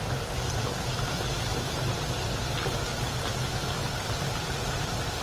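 Plantain slices deep-frying in hot oil in a frying pan: a steady sizzle, with a spatula moving through the slices.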